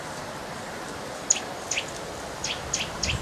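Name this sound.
bird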